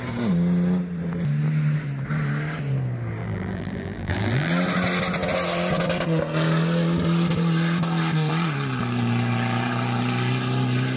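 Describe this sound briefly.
Off-road racing 4x4's engine revving hard, its pitch rising and falling as it drives the course.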